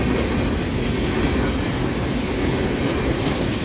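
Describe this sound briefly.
Freight cars of a mixed manifest train, covered hoppers and tank cars, rolling steadily past: a continuous, even noise of steel wheels on the rails.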